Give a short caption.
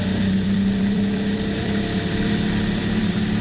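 Sunbeam Tiger race car's Ford V8 at racing speed, heard from the open cockpit with wind noise.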